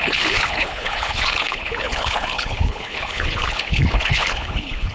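Small sea waves lapping and splashing at the shore, irregular and fairly quiet, with faint distant voices.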